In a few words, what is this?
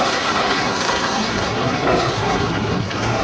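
steam train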